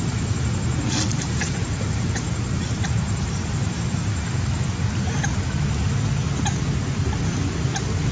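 Steady low rumble of outdoor background noise, with faint scattered clicks and a few brief high chirps.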